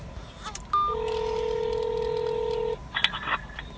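Phone call ringback tone heard through the phone's speaker: a short higher beep about a second in, then one steady ring about two seconds long, then a few brief clicks near the end as the call connects.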